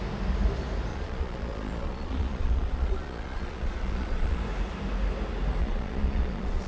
вулиця Петропавлівська, Київ, Украина - Morning in Kiev
Как просыпается спальный район столицы Украины